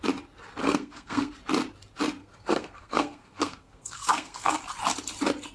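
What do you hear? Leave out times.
Hard ice chunks being bitten and chewed.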